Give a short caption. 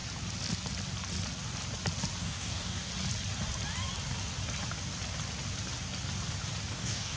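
Steady rain: a constant hiss with scattered sharp drips and a low rumble underneath.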